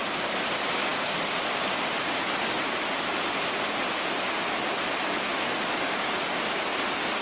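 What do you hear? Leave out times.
Whitewater rapids of a river in high water, rushing steadily.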